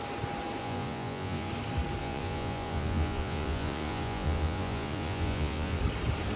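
Distant Airbus A319 jet on final approach, a steady rumble and hiss from its engines with a thin steady whine that fades out about halfway through. A low thump comes near the end.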